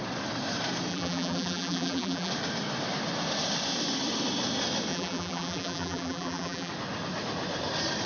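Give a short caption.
Freight cars of a long train rolling past close by.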